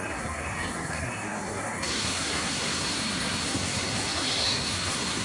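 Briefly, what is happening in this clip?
A steady, even hiss of background noise.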